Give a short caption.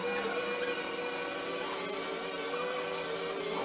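Several engine-driven brush cutters running steadily at high speed while cutting dense weeds, their whines overlapping with slightly wavering pitch.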